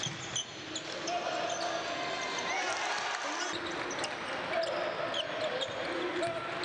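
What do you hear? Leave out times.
Basketball game in progress in a large arena: a basketball bouncing on the hardwood court under a steady mix of crowd voices and held shouts.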